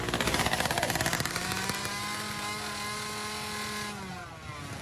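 A 116cc underbone drag motorcycle revving at full throttle. It holds a high engine note that climbs slowly, then falls away about four seconds in as the throttle closes.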